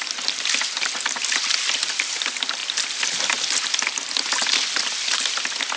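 Water splashing and lapping, a steady patter of many small irregular splashes with no pitched sound in it.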